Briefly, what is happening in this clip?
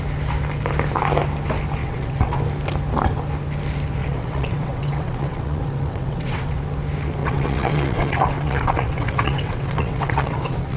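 Close-up chewing and biting of a mouthful of linguine, with scattered small wet clicks, over a steady low hum.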